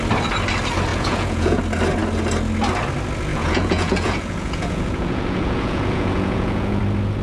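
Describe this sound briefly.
Engine of a small old tracked excavator running steadily as the machine moves, with clanks and scrapes over it.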